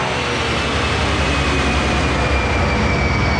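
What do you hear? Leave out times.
Supercharged 2012 Ford Mustang Boss 302 with an Aluminator crate V8 and a ProCharger P1X centrifugal supercharger, run on a chassis dyno.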